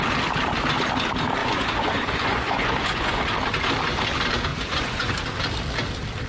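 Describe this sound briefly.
Boat engine running steadily under a broad rushing noise, with the boat under way.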